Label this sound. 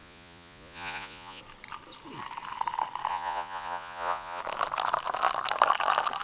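pouring liquid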